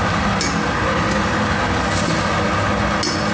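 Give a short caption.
A few sharp clicks of a spatula knocking against a frying pan, over a loud steady mechanical drone.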